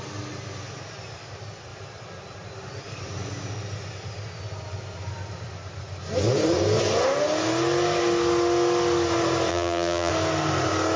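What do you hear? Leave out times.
Ford Mustang drag car idling.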